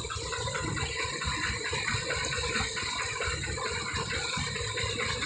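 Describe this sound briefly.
Fast, steady train of ratchet-like clicking over a low rumble.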